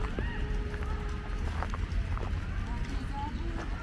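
Footsteps walking on a gravel park path, with distant voices over a steady low rumble.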